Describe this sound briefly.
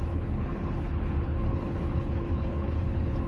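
Inside a city bus driving at steady speed: a continuous low drone of engine and road noise, with a steady whine of several tones running through it.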